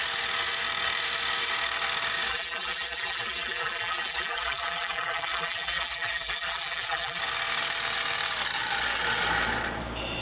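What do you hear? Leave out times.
Drill press running steadily while drilling pin holes through a knife handle scale, with a steady whine.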